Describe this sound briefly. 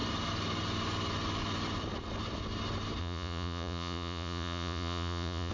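Toyota LandCruiser 76 Series V8 turbo-diesel running as the wagon crawls along a dirt track, its revs rising and falling.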